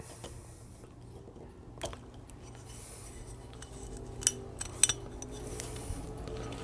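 Steel piston ring being spread by hand and worked into its groove on an aluminium Harley-Davidson Evolution piston: a few light metallic clicks and clinks, several seconds apart.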